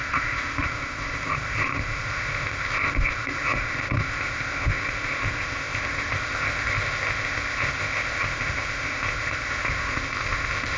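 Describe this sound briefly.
Honda ATV engine running steadily as the machine travels over rough ground, with scattered sharp knocks and rattles from bumps.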